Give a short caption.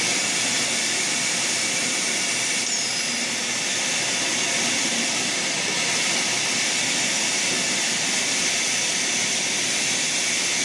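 Blow moulding machine for plastic drums running in a factory: a loud, steady hiss and hum with a steady high whine that does not change.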